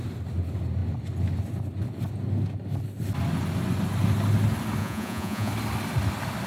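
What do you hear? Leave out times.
Pickup truck driving on a snowy road, heard from inside the cab: a steady low engine and road rumble.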